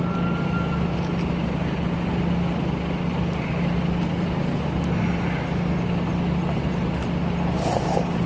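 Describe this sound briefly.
Steady low mechanical hum, even and unbroken, with faint scattered clicks.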